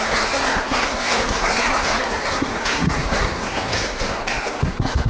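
Congregation applauding: steady clapping throughout, with a few low thumps near the end.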